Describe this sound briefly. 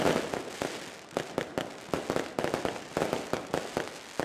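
Fireworks display: aerial shells bursting in rapid succession, a dense run of bangs and crackling.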